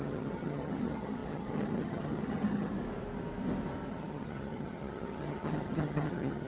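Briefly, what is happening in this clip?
Keio 9000 series electric train heard from inside: steady rumble of wheels on rails with some rail-joint clacking, under the motors' whining inverter tones.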